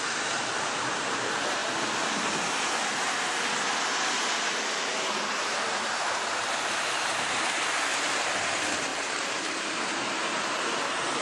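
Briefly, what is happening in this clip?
O-gauge toy train running on Lionel FasTrack.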